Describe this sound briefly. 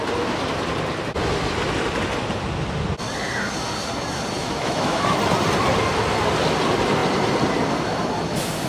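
Wooden roller coaster train rumbling and clattering along its wooden track.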